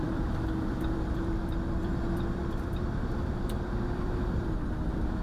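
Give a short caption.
Inside a semi truck's cab while it drives: steady diesel engine drone and road noise.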